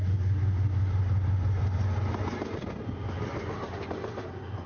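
Train locomotive coming along the tracks: a steady low engine rumble, which gives way about halfway through to rattling clatter as the sound slowly fades.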